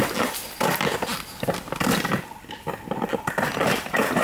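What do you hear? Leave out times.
Ice-climbing crampons crunching and scraping on waterfall ice in uneven steps as a climber is lowered down the ice, walking backward with feet flat against it.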